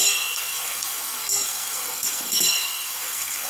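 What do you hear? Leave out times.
Steel spoon scooping wet soaked dal and knocking against a stainless-steel mixer jar and bowl: several sharp metal clinks that ring briefly, over a steady background hiss.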